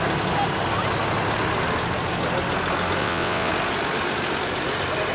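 Diesel engine of a Case International 1056 XL tractor running steadily at low revs close by.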